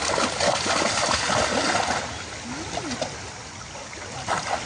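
Dogs splashing as they wade through shallow river water during the first two seconds, then the softer, steady running of the stream.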